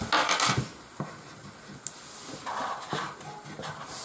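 Crayons rubbing across paper on a tabletop in short scratchy strokes, with one light tap about two seconds in.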